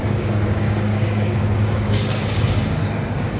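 Steady low machine hum in a workshop, with a short hiss a little over one and a half seconds in.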